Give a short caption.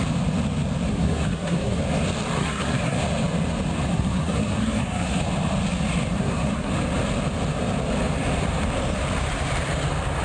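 Boeing 737-200's Pratt & Whitney JT8D turbofan engines spooling up for the takeoff roll.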